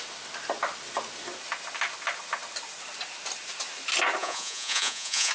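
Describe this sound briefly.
Scattered, irregular clicks and light knocks of wooden parts and a jig being handled on a workbench as the jig is taken off a cut wooden oval.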